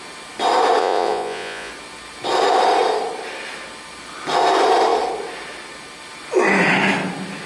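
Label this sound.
breathing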